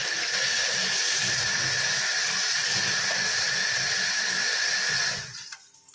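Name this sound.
water tap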